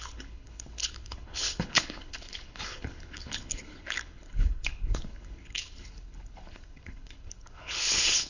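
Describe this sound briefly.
Close-miked eating: crunchy bites and wet chewing of crispy fried chicken.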